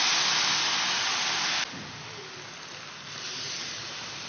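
Water poured into a hot frying pan of roasted semolina mixture, hissing and sizzling loudly as it hits the pan. About two seconds in the hiss drops suddenly to a quieter, steady sizzle.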